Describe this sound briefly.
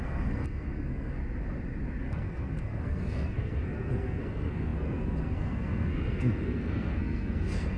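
Steady wind rush on the microphone of a moving bicycle camera, mixed with traffic running on a highway alongside.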